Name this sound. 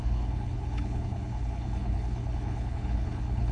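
aircraft engine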